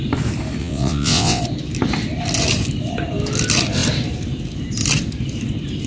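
Cabbage being sliced on a boti, a curved blade held upright on a stand, in short irregular cutting strokes about one a second.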